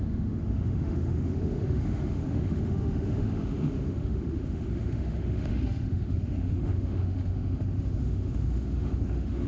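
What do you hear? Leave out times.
A 2011 city bus's engine and road noise as a steady low rumble inside the cabin while under way. The engine is rather noisy, which the uploader takes for an engine in poor shape.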